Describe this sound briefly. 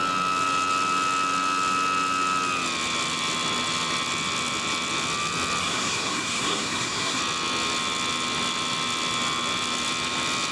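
E-flite Apprentice S 15e's brushless electric motor and propeller, heard from on board in flight.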